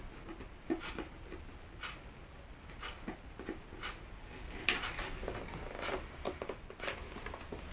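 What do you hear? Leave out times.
Cardboard camera box being opened and handled by hand: light scratching, rustling and small clicks of fingers and packaging.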